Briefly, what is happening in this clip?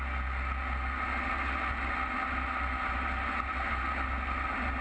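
Jet boat running at speed up a river: the engine's steady drone mixed with rushing wind and water spray.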